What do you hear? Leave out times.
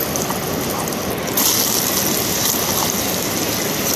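Sliced boletus mushrooms sizzling in oil in a small camping pot.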